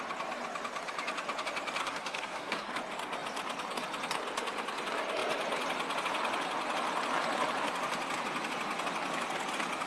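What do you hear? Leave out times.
A 7¼-inch gauge miniature railway train running along the track, heard from a seat on the train: a fast, steady mechanical clatter.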